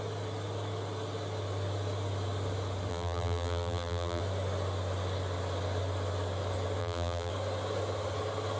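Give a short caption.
Mitsubishi Fuso dump truck's diesel engine, the truck loaded with rock on a steep hill road.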